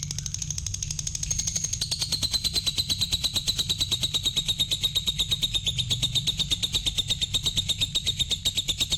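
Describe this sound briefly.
Lovebird's long ngekek.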